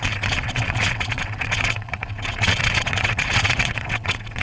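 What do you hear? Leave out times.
Cabin sound of a Lancia Stratos driving on a gravel road: engine running with tyres crunching over gravel and frequent rattling knocks. The knocks come from the right rear shock absorber, whose cartridge has play in its case and strikes the case bottom on every bump.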